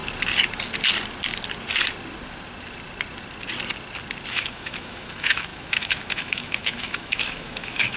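Plastic twisty puzzle turned by hand: a 3x3x2 built from two fused 2x2 puzzles with 3D-printed extensions, its layers clicking and scraping in short flurries of turns, with a pause about two seconds in.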